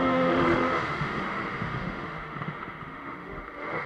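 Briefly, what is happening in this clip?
Honda CRF250 single-cylinder four-stroke motocross bike engine, ridden hard on a dirt track.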